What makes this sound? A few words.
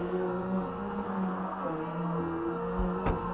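vacuum cleaner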